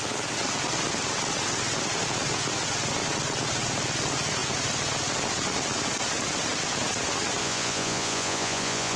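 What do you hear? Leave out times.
Heavy rain falling steadily on forest leaves, a dense unbroken hiss.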